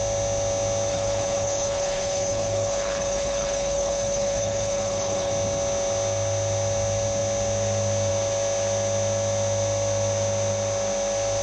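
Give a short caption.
Electric motor and drive gears of an Align T-Rex 470L RC helicopter in flight, giving a steady high whine over rotor noise, picked up by a camera mounted on the helicopter itself.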